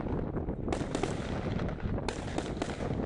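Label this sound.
fireworks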